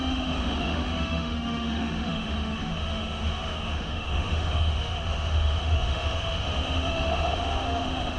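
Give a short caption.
Motorcycle riding at road speed: heavy wind rumble on the microphone over a steady engine note that drifts slightly in pitch.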